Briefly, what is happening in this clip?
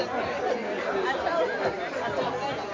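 Several people talking at once: overlapping, unclear conversation with no single voice standing out.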